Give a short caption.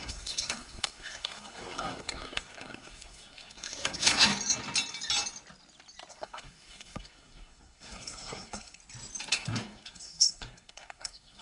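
Metal harness and hitch hardware clinking and rattling as a team of draft horses is unhitched from a horse-drawn hay rake, with the horses shifting about.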